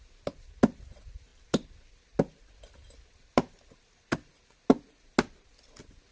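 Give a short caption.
Chopping with a blade.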